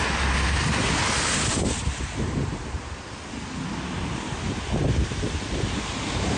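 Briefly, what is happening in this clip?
Transit buses driving through a car park, engines rumbling low and rising as they pull away.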